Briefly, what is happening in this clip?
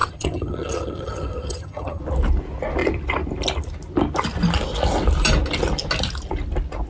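Close eating sounds: chewing and slurping of spicy cheese instant ramen noodles and bites of sausage, a busy run of short wet smacks and clicks, with the odd clink of a fork or spoon on a plate.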